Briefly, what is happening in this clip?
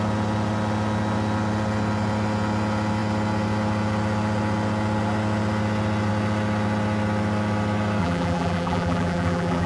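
Caprice 21 ultralight's engine and propeller running steadily in cruise flight, heard from inside the cockpit.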